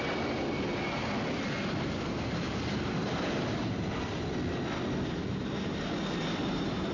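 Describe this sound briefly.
Four jet engines of a Boeing 747 freighter at takeoff power through the takeoff roll and climb-out.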